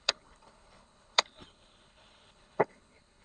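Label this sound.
computer input clicks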